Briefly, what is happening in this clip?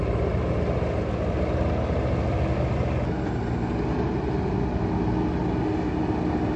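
JCB backhoe loader's diesel engine running steadily while the front bucket pushes and levels mud.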